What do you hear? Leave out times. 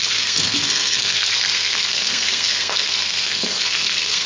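Sun-dried red tilapia deep-frying in hot oil in a wok, a steady sizzling hiss with occasional light clicks and pops.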